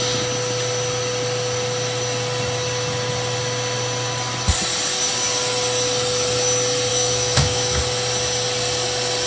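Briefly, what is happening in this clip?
Wet/dry shop vacuum running steadily, a rushing hiss over a constant motor whine, pulling soot out of a fireplace while the chimney is swept.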